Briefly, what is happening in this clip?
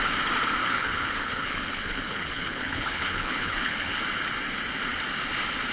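Whitewater rapids rushing steadily around a kayak, with a few brief splashes or knocks from the paddle.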